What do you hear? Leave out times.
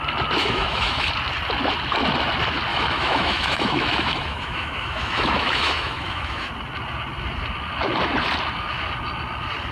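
A hooked channel catfish thrashing and splashing at the water's surface in several bursts.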